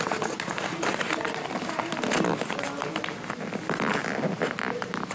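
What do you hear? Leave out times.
Origami paper crinkling faintly as fingers fold and crease it: a run of small, irregular paper clicks and rustles.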